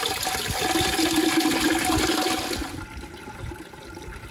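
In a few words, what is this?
water pouring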